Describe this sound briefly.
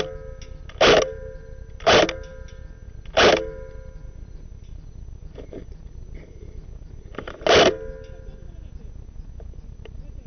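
Airsoft G36 rifle firing.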